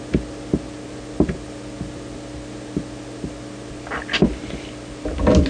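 Scattered light clicks and taps of hands and an alignment tool working inside an open CB radio while its transmitter adjustments are tweaked. A sharper knock comes a little past the middle and a brief rustle of handling near the end, over a steady low hum.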